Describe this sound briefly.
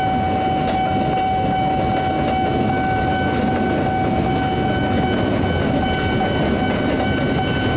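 Level-crossing warning siren sounding a loud, steady high tone.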